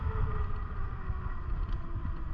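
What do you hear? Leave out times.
Wind buffeting the microphone over the whine of an electric bike's motor, which slides steadily down in pitch as the bike slows.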